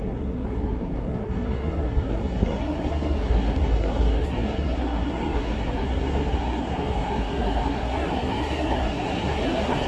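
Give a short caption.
Metro train arriving at an underground station. A heavy low rumble comes first.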